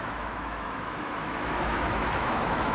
London Rd, Dorchester, UK - Roadside sounds on a Sunday morning
Sitting on the bench by the bridge on London Road, Dorchester, at about 6.25 am.
22 June 2017, 06:25